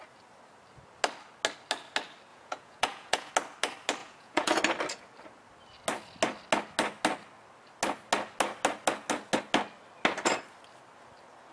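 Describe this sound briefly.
Lid of a paint can being tapped shut.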